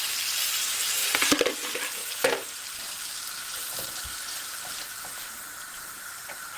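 Minced beef, carrots and peppers sizzling in a frying pan as beef stock is poured in and stirred with a wooden spoon. The sizzle eases a little as the stock goes in, with a few knocks of the spoon about one and a half and two and a half seconds in.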